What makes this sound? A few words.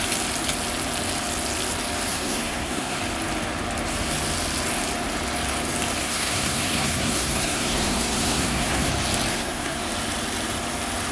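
frying food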